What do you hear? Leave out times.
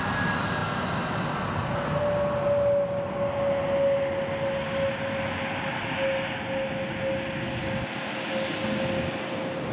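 Jet airliner's engines as the plane passes.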